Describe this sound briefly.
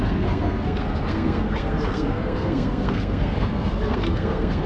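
Ambience of a busy pedestrian shopping street: indistinct chatter of passers-by and footsteps on paving over a steady low rumble.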